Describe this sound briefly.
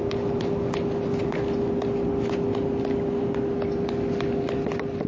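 A French bulldog puppy's footsteps on dry fallen leaves and grass.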